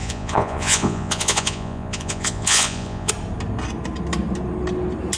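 Flat-blade screwdriver prying at the metal snap ring of a garbage disposal's sink-mounting assembly: irregular metal-on-metal clicks and scrapes, the sharpest about half a second in and again about two and a half seconds in.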